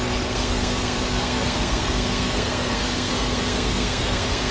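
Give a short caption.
Steady rushing noise with a faint steady hum, from a tractor running a grain cart's auger while it unloads soybeans into a semi trailer.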